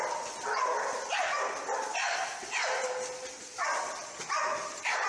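A dog barking over and over, about eight short barks, stopping abruptly near the end.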